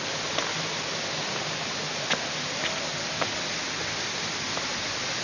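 Steady rush of a waterfall and its stream, with a few faint clicks of footsteps on the rocky trail.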